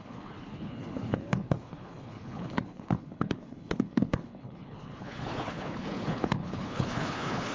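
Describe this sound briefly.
Fireworks heard from a distance: a long, irregular run of sharp bangs and crackles from bursting aerial shells.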